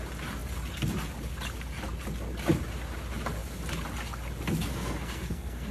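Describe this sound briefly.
Water splashing in a plastic kiddie pool as two small dogs jump and paddle through the spray of its fountain.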